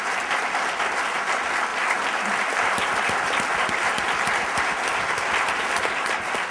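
Audience applauding steadily, many hands clapping at once, in response to the end of a speech.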